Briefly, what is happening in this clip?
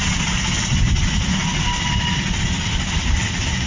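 Miniature railway trains running on the track: a steady low rumble of wheels and carriages on the rails as a loaded passenger train runs past alongside.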